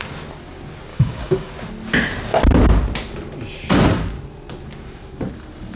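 A door banging: a run of knocks and slams, the loudest about two and a half seconds in and another heavy bang about a second after.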